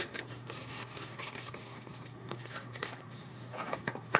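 Paper and small craft items handled on a glass craft mat: light rustling with a scattered run of soft clicks and taps.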